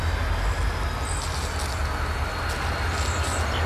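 Diesel-electric locomotives running with a low, steady rumble as the train approaches slowly. A few short high chirps sound above it from about a second in.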